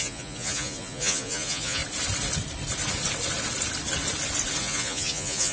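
Hot screws discharging from a tiltable rotary quenching furnace into the quench tank: a steady hiss and sizzle with frequent irregular crackles as the parts hit the liquid.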